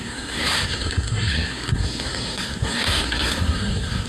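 Footsteps through grass and brush, with leaves rustling past and a few soft thumps as the person walks.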